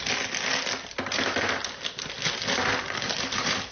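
Plastic sweet packet of Swizzels Drumstick Squashies crinkling continuously as it is handled and tipped to pour the sweets out.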